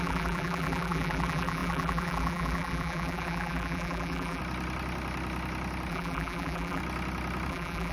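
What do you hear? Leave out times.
Kirloskar 3R-1040 three-cylinder diesel engine of a 30 kVA generator set running steadily after a complete overhaul.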